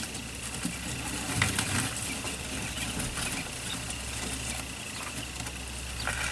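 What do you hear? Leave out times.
Day-old quail chicks pattering and scratching about, with small scattered ticks of feet and beaks, over a steady low hum.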